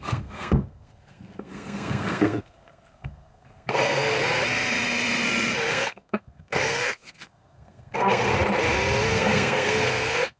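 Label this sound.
power drill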